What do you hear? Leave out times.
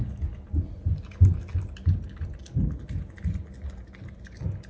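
A puppy chewing and mouthing small pieces of pepper.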